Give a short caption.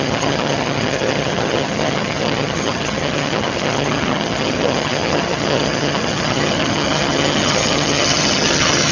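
Road traffic moving through rain on a waterlogged street: a steady wash of rain and vehicle noise.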